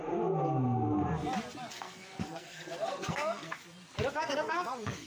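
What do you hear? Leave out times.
Voices of players and spectators shouting and calling out during a pickup basketball game, over repeated sharp thuds of a basketball bouncing on a concrete court.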